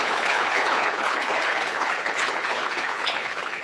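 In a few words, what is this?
audience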